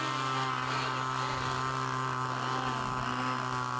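A steady mechanical drone with a constant pitched whine, unchanging in pitch and level.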